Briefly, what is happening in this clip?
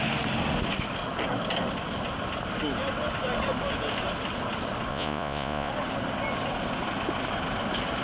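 Vehicle engine running at low speed, a steady low rumble, with a few short clicks.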